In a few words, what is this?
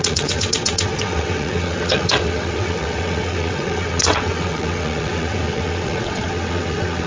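gas igniter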